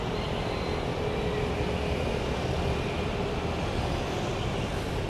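Steady low background rumble with a faint steady hum.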